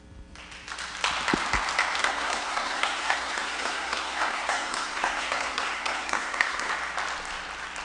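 A congregation applauding: the clapping starts about half a second in, holds steady and tapers off near the end.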